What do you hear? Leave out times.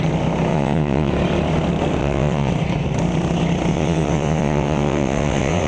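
Go-kart engine heard from onboard, running hard down the straights and easing off into the corners, its pitch rising and falling again and again.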